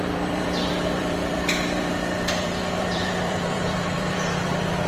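Commercial rice-crust frying machine running: a steady motor hum with a few sharp metallic clicks from its moving basket and arms.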